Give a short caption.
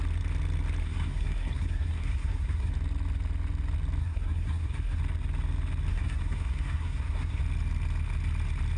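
Harley-Davidson Road Glide Custom's V-twin engine running steadily at highway cruising speed, a deep constant drone mixed with wind rush on the microphone.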